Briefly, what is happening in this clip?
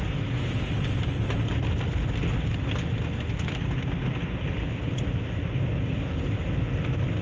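Car cabin noise while driving on a wet road: a steady low rumble of engine and tyres.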